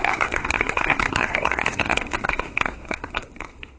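Applause and clapping, a dense patter of irregular claps that fades out steadily and is gone by the end.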